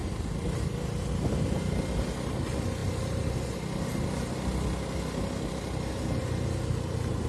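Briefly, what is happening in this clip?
Engine of a motor vehicle running while driving along a street, a steady low hum.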